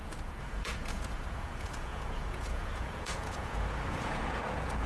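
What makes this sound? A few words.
laptop bezel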